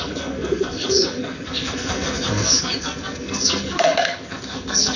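Birds calling in the background: short, high, falling chirps repeating throughout, with a lower cooing. One sharp knock about four seconds in.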